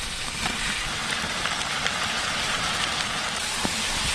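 Hot oil sizzling steadily in a large pot of frying onions as sliced tomatoes are tipped in, with a few light knocks.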